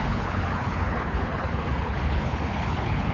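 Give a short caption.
Steady outdoor street noise: a low, even rumble of road traffic.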